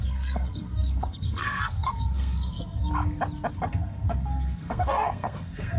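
A hen clucking among her chicks, which peep in rapid, high, falling cheeps. A louder call comes about four and a half seconds in.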